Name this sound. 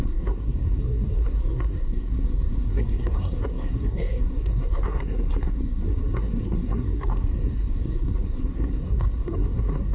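car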